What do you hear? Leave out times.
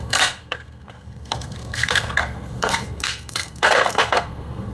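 Plastic toy fruit and vegetable halves being pulled apart and pressed back together. Their hook-and-loop (Velcro) pads rip in several drawn-out tears.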